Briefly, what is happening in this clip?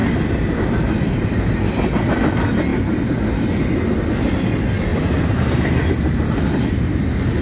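Loaded double-stack container well cars of a freight train rolling past at steady speed: a continuous rumble of steel wheels on the rails, with clicks over rail joints.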